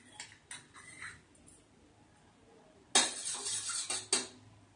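A metal spoon clinking a few times against a small bowl as ghee is scooped, then, about three seconds in, a second or so of loud scraping and clinking of the spoon inside a stainless steel pan, ending in a sharp clink.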